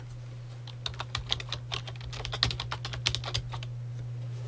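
Computer keyboard being typed on: a quick run of keystrokes, a web address typed into a browser's address bar, starting about a second in and lasting about three seconds. A steady low hum runs underneath.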